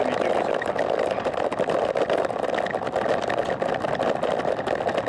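Steady rushing ride noise of a road bicycle rolling at about 20 km/h: wind over the bike-mounted camera's microphone and tyre noise on asphalt.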